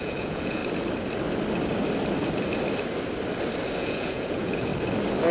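Steady rush of wind on the microphone mixed with Völkl Kendo skis carving down a groomed run, the ski edges scraping on the snow.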